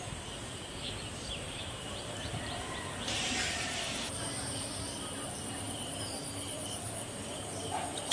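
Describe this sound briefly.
Outdoor field ambience.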